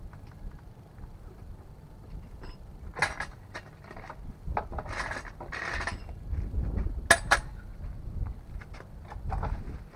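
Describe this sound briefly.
Metal clicks, knocks and rattles from a Goodyear 2-ton hydraulic trolley jack being handled and pulled out from under a car.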